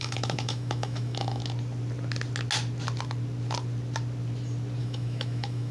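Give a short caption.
Small clear plastic containers handled in the hands.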